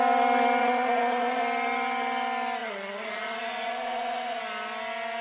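Electric motors and propellers of an XK X420 foam VTOL RC plane whining steadily as it climbs and hovers. The whine fades as the plane gains height, and its pitch drops about three seconds in as the throttle eases, then settles.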